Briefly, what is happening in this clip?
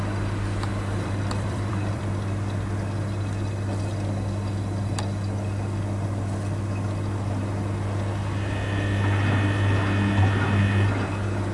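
Rex RL12X front-loading washing machine running its wool wash at 40°C: the drum turning with water sloshing over a steady low hum.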